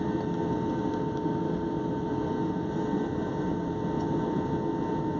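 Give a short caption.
Airliner's turbofan engines running at taxi power, heard inside the passenger cabin as a steady drone with a steady whine over it.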